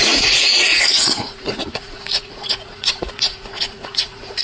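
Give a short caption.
Close-up mouth noises of eating braised beef bone meat.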